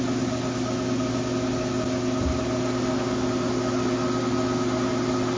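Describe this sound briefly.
Mori Seiki SL-6B CNC lathe running with its spindle turning the chuck.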